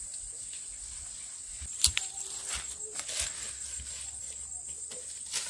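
Insects buzzing steadily in a high thin tone, with scattered soft footsteps and rustling in the undergrowth and one sharp click about one and a half seconds in.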